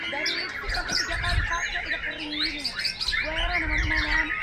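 Several white-rumped shamas (murai batu) singing at once: a dense, unbroken tangle of overlapping whistles, trills and chattering phrases.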